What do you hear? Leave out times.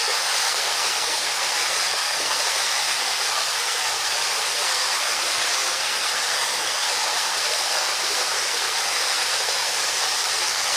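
Steady, even rushing noise with a faint, steady high tone over it.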